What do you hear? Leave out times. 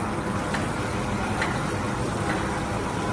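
Paper embossing (graining) machine running with brown paper feeding through its rollers.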